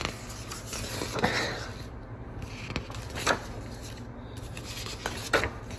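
Glossy paper sheets and magazines being handled and shuffled on a table: a soft rustle and slide of paper with a few light taps.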